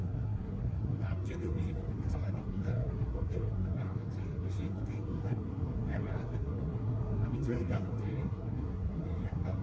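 Steady road, tyre and engine noise heard inside the cabin of a car cruising at about 140 km/h on a highway, a dense low rumble that does not let up. Faint talk sits under it.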